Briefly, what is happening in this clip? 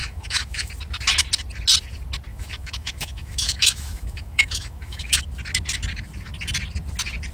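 Irregular clicks, taps and short scrapes of steel pipe frame parts and their joint fittings being handled and fitted together by hand, with a low steady hum underneath.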